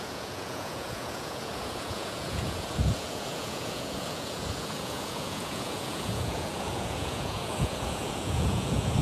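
Muddy rain runoff rushing through a gap in a field bank like a small waterfall, a steady rush of water. Low buffets of wind on the microphone about three seconds in and again near the end.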